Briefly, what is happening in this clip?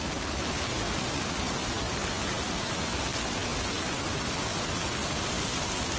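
Steady heavy rain, with rainwater splashing as it pours off a roof edge.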